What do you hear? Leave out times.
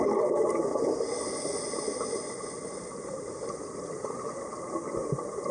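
Scuba diver breathing through a regulator underwater.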